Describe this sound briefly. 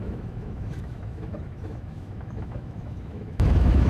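A vehicle engine running steadily, heard from inside the cab.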